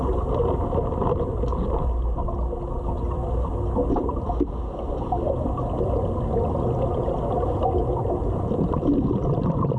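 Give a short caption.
Muffled underwater noise in a swimming pool: a steady low rumble with gurgling and bubbling, heard with the microphone underwater.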